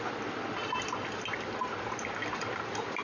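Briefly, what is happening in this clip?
Blended apple juice pouring and dripping through the strainer cap of a portable bottle blender into a drinking glass, a run of small, irregular drips over a steady trickle.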